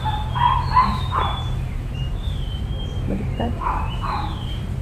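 Birds chirping in short whistled calls, with a dog barking a few times about a second in and again near four seconds, over a steady low hum.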